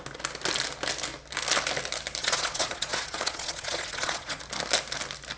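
Crinkly snack bag of cheese curls crackling continuously and irregularly as hands rummage inside it and handle its open top.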